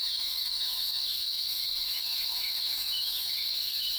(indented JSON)
{
  "title": "Zhonggua Rd., Puli Township, Nantou County - Early morning",
  "date": "2015-06-11 05:07:00",
  "description": "Early morning, Bird calls, Croak sounds, Insects sounds",
  "latitude": "23.94",
  "longitude": "120.92",
  "altitude": "503",
  "timezone": "Asia/Taipei"
}